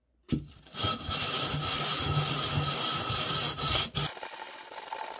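The freshly cut rim of a glass wine bottle being rubbed in circles on sandpaper, a gritty scraping that grinds the sharp cut edge smooth. It starts about half a second in and turns quieter about four seconds in.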